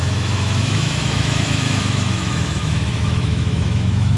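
Ferrari 250 GT Lusso's V12 engine idling, a steady low rumble of rapid firing pulses that grows a little louder near the end.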